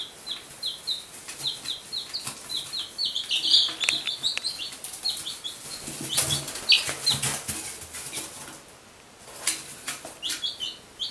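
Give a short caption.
One-week-old chicks (Buff Orpington, Barred Rock and Golden Laced Wyandotte) peeping in quick runs of short, high peeps, with brief pauses.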